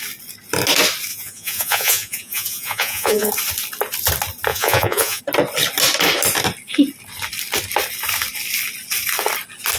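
Plastic wrapping crinkling and rustling in the hands, in short irregular scrunches and crackles.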